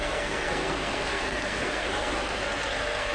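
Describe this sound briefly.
HO-scale model passenger train running along the layout's track.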